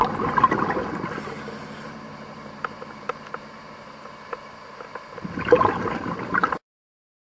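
Underwater gurgling of a scuba diver's exhaled bubbles, in two bursts, one at the start and one about five and a half seconds in, with a few faint clicks between. The sound cuts off suddenly before the end.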